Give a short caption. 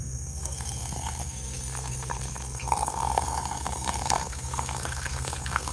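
Hot water poured from a stainless steel pot onto ground coffee in a stainless steel pour-over brewer.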